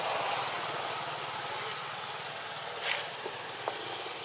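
Steady outdoor background noise, with a short rustle about two and a half seconds in and a faint click about a second later.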